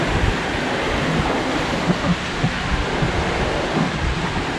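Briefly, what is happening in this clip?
Waterfall water rushing steadily.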